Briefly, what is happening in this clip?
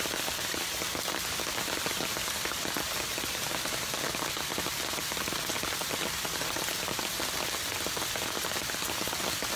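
Steady rain falling on dense garden foliage and a gravel path, an even hiss with countless single drops ticking through it.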